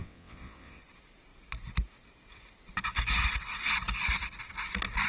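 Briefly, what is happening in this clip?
Mountain bike being ridden over a dirt trail: the frame and parts rattle and knock sharply over bumps, with a low rumble underneath.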